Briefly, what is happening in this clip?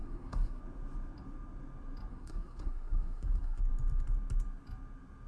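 Computer keyboard typing: a few scattered keystrokes.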